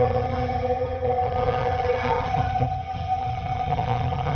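John Deere 200 excavator running under load with a low diesel rumble and a steady high hydraulic whine, its pitch shifting slightly midway, as the bucket lifts a load of mud.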